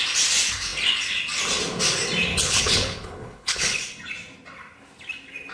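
Budgerigars chattering and chirping, busiest in the first three seconds, with a short burst near four seconds, then fading almost to nothing.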